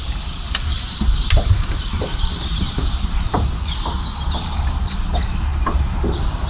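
Wind noise rumbling on the microphone, with a few sharp clicks scattered through and faint bird chirps around the middle.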